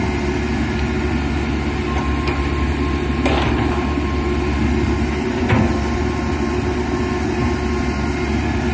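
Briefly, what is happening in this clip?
Komatsu PC195 hydraulic crawler excavator's diesel engine running steadily as the machine works, with a few short sharp knocks from the working machine.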